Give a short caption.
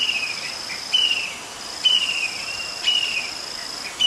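Insects calling outdoors.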